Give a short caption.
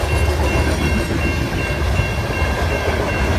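Covered hopper cars of a potash freight train rolling past: a steady low rumble of steel wheels on the rails.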